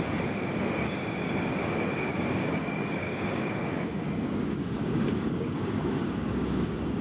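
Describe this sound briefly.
Moscow Metro subway train at a station platform.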